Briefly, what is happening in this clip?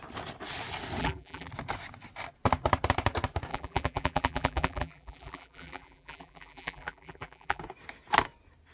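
Paperboard gift box being handled and opened: cardboard flaps and insert sliding and scraping.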